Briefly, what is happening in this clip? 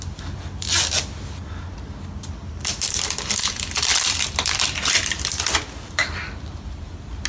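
Wrapping on a toy surprise ball being torn and crinkled open by hand.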